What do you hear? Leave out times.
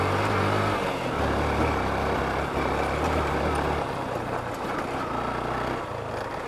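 Yamaha FZ motorcycle engine running while the bike is ridden over a rough off-road track, under a steady haze of wind and road noise. The low engine note swells and eases as the throttle changes.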